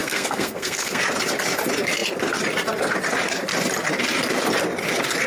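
A machine running steadily, like an engine, with scattered knocks and scrapes from a hammer and wooden pieces being worked.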